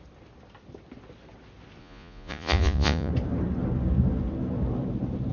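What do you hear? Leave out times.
Thunderclap.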